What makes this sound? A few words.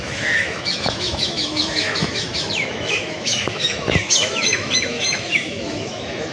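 bird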